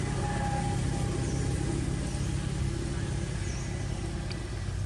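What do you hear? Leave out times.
A motor vehicle's engine running as it goes by.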